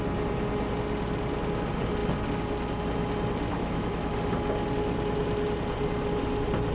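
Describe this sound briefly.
Claas combine harvester's diesel engine running steadily at low revs, with a steady whine over the engine note, as the machine creeps up onto a low-loader trailer.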